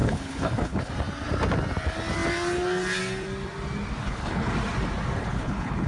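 Yamaha sport bike's engine revving hard as it accelerates away, its pitch rising steadily from about one and a half seconds in and then fading as it pulls ahead. The sound is heard from a following car, with heavy low wind rumble on the microphone.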